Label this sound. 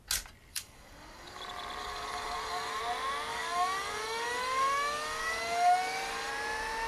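hard disk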